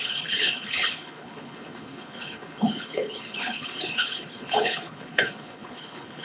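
Shredded chicken frying in oil in a nonstick pan, with a steady hiss of sizzling, while a spatula stirs and scrapes it, giving a few soft knocks against the pan.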